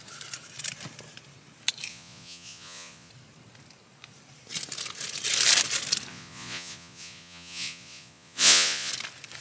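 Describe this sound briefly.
Clear plastic bag crinkling and rustling, with a utensil scraping and clicking in a small metal camping pot. The sounds come in short, uneven bursts.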